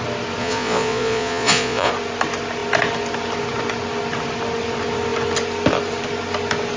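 A handful of sharp light clicks and taps as a Torx (star-bit) screwdriver works the screws out of a Pontiac Fiero gauge cluster's plastic surround, loudest about two seconds in.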